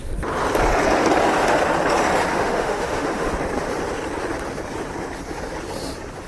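Hand ice auger grinding through thick lake ice: a steady scraping crunch that starts about half a second in and slowly fades.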